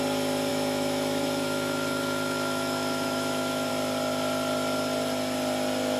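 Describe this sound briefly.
Red pancake air compressor spinning up and running loud and steady.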